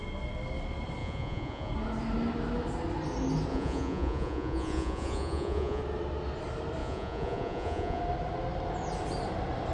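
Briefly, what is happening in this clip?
Inside a C751B metro train car as it pulls away and speeds up.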